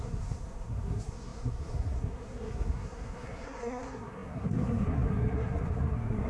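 Rally car engine revving hard in the distance on the gravel forest stage, its note getting louder about halfway through as the car approaches. Wind gusts on the microphone.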